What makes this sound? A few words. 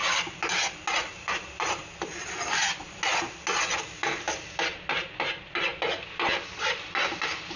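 spatula on pan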